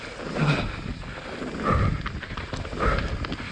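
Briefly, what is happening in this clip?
Mountain bike running fast down a wet, muddy dirt trail: wind buffeting the action-camera microphone, with tyres rolling over dirt and rock and irregular knocks and rattles from the bike over bumps.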